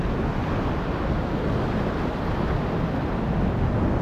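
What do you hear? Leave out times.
Ocean surf washing over and against the rocks in a steady rush, with wind buffeting the microphone.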